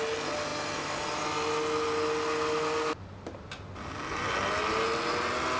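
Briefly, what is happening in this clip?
Commercial stick blender running steadily in a large pot of thick onion, tomato and cashew puree, a loud motor whine.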